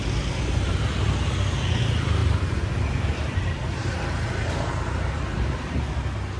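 Busy street ambience with motorbikes and scooters passing close by, over a steady low rumble.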